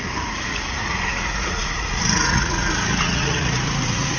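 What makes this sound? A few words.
vehicle engine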